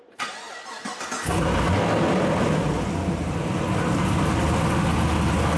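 LS V8 of a Chevrolet Caprice PPV cranking on the starter for about a second, then catching and settling into a steady idle, started on a freshly replaced spark plug after the old one was found broken and arcing inside.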